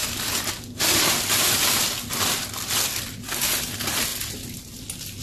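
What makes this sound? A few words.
plastic bag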